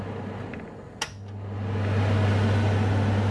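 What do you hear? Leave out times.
Kitchen extractor hood fan running with a steady hum and rushing air.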